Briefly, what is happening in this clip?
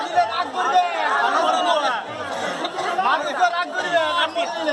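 Crowd chatter: many voices talking at once around the idol, loud and continuous.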